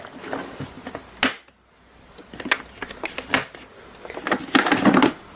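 Handling noise from a Numatic Henry vacuum cleaner's plastic motor head and drum as it is taken apart: two sharp clicks about two seconds apart, among lighter knocks and rustling that grow busier near the end. The motor is not running.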